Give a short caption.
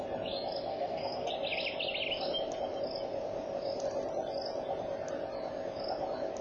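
Steady chorus of insects.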